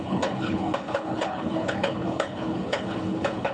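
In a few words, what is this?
spatula on griddle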